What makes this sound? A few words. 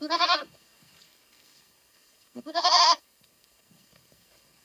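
animal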